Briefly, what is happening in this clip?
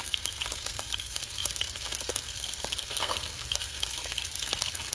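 Sliced onion and green and red bell peppers sizzling in avocado oil in a nonstick pan, a steady frying sizzle dotted with small crackles as they soften.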